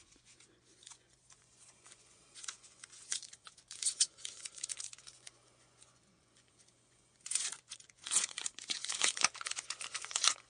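Foil wrapper of a 2020-21 Series 2 hockey card pack being handled and torn open by hand: scattered crinkles at first, then a dense stretch of tearing and crinkling from about seven and a half seconds in.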